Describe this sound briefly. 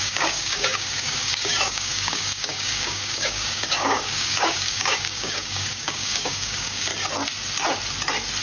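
Sliced onions and bay leaves sizzling in hot oil in an iron kadai, with a steel spoon scraping and stirring against the pan.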